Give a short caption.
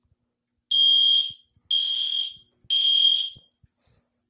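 EST Genesis weatherproof fire alarm horn sounding the temporal-3 evacuation pattern.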